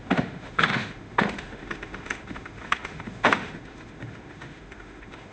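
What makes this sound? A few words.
bricks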